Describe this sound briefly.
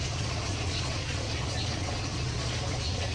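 Steady, water-like rushing hiss with a constant low hum underneath; it does not change throughout.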